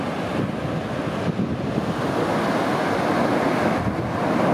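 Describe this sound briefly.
Sea waves washing, with wind rushing over the microphone.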